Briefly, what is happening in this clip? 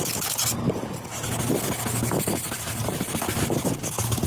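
Wet sanding car paint by hand with 400-grit sandpaper.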